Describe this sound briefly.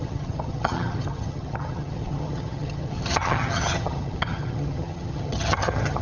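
Chef's knife cutting broccoli florets off the stalk on a wooden cutting board: irregular knocks of the blade on the board, some in quick clusters, with the crunch of the stems being cut. A steady low hum runs underneath.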